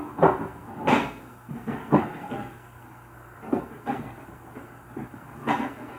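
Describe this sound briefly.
Kitchen clatter of dishes being handled: irregular knocks and clinks.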